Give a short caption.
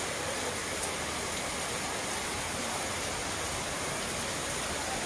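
Heavy rain pouring down steadily onto a flooded street.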